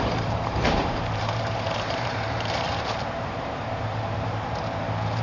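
Inside a Kintetsu 1000 series train standing at its starting station: a steady low hum from the car's onboard equipment, with two short knocks near the start.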